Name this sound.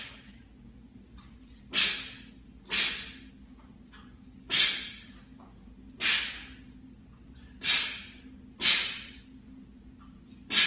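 breathing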